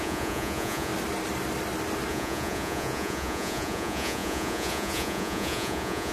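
Steady hiss of chicken cooking in a stainless steel pan, with a steady low hum under it and a few light clicks of tongs turning the pieces about four to six seconds in.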